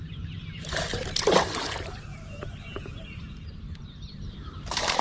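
Two short water splashes from a hooked bass thrashing at the surface, the first about one and a half seconds in and the second near the end, over a low steady hum.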